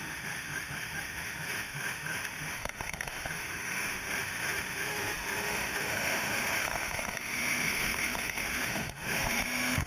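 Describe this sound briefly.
Polaris 600 IQ snowmobile's two-stroke twin engine running and revving.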